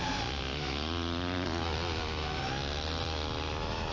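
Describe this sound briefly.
Motocross bike engine revving hard through a corner and accelerating, its pitch rising and falling with the throttle, over the steady high whine of an FPV drone's propellers.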